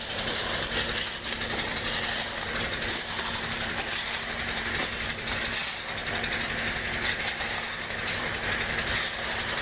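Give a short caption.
Wet river gravel and water pouring steadily from a chute into a dump truck's bed, a continuous rattling rush, over the steady hum of the loading machine's engine.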